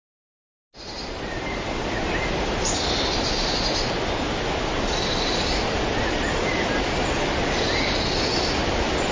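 Forest ambience that comes in after about a second of silence: a steady hiss, with a short high buzzing call repeating about every two seconds and a few faint chirps.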